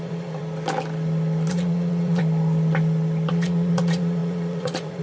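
A drinking glass is pressed rim-down through puff pastry onto a paper-lined wooden board to cut rounds, making a short tap or click each time, about seven at irregular intervals. A steady low hum sounds underneath.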